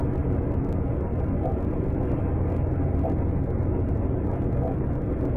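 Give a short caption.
Steady low rumble.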